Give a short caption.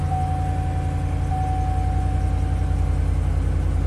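2013 Chevy Silverado 2500HD's V8 engine idling steadily just after a prompt start, its rodent-chewed camshaft position sensor wiring now repaired.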